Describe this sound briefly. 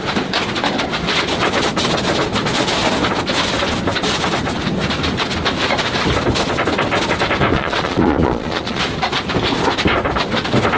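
Paint being scrubbed and dabbed onto a large stretched canvas with a cloth, hand and long-handled brushes.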